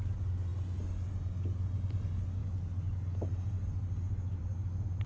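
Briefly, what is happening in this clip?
Steady low rumble of wind buffeting the microphone, with a few faint light ticks, likely small water slaps against the plastic kayak hull.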